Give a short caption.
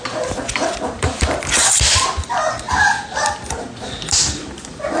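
Greater Swiss Mountain Dog puppies, about four weeks old, whimpering and crying in short high calls, wanting to get out to their mother. A few sharp knocks and rubbing from the phone being handled.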